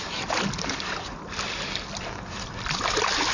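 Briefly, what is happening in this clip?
Hooked sturgeon thrashing at the surface beside the boat: two short splashes.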